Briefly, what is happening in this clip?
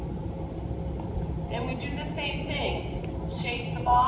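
A woman's voice speaking in a few short phrases over a steady low room hum.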